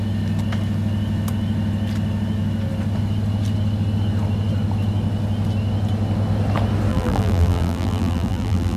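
Ambulance engine idling with a steady low hum, with a few light clanks as a patient stretcher is loaded into the back.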